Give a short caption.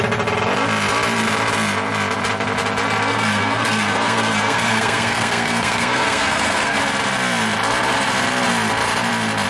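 Yamaha MX King drag bike's single-cylinder four-stroke engine being revved in repeated throttle blips, its pitch rising and falling again and again.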